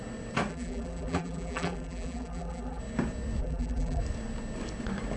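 Hands handling an inflated latex modelling-balloon dog: a handful of short sharp clicks and rubs, the loudest about half a second in, over quiet room noise.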